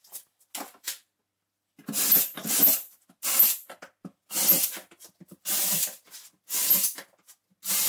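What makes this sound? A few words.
cordless drill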